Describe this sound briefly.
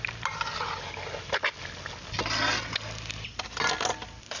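Battered egg pakoras sizzling and bubbling in hot oil in a wok. Sharp clicks from a metal slotted spoon against the pan come several times.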